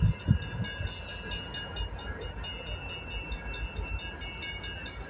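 Railroad grade-crossing warning bell ringing in a quick, even rhythm of about four or five strikes a second, starting about a second in. Wind buffets the microphone at the start.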